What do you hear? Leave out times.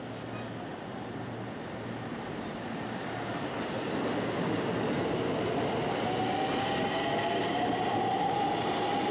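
JR Central 313 series electric multiple unit pulling out and accelerating past: a steady hum while it stands.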